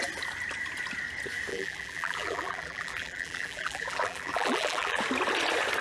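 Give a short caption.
Stream water trickling.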